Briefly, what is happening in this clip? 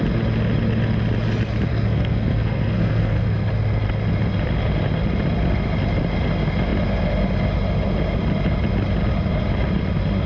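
Race car's engine heard from a camera mounted on the car, loud over a heavy rumble.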